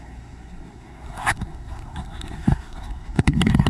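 Handling noise on the boat-mounted camera: scattered knocks, then a rapid cluster of loud knocks and rattles about three and a half seconds in as the camera swings up off the boat.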